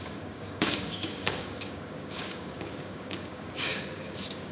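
Wooden staff swung through a Southern staff (nangun) form: about half a dozen short, sharp swishes spread out, the strongest about a second in and near the end, with light taps of feet and staff on the mats.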